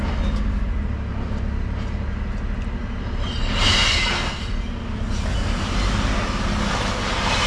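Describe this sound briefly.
Dennis Elite bin truck's engine running steadily, heard from inside the cab while driving.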